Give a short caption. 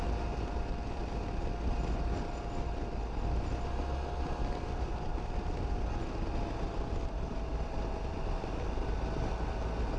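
Suzuki Burgman 650 maxi-scooter at speed on the open road, with heavy wind rush buffeting the helmet microphone over the running parallel-twin engine.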